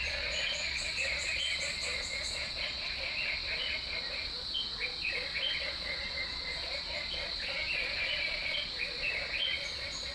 種瓜路6號, Puli Township - Early morning
Bird calls, Frogs sound, Early morning, Dogs barking